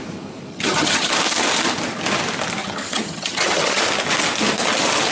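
Small plastic chip bags crinkling and rustling as they are picked up and handled, starting about half a second in.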